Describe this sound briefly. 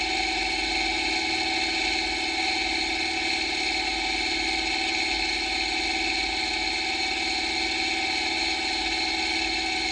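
John Deere tractor engine running steadily under way.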